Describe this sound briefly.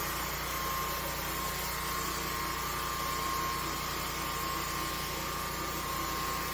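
High-pressure sewer jetter running while clearing a clogged drain line: a steady mechanical drone with an even, high whine that holds throughout.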